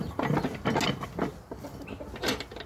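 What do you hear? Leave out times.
Irregular metal clicks, knocks and scrapes from a homemade steel screw press as its threaded rod is spun loose and the pressing plate lifted, with hens clucking.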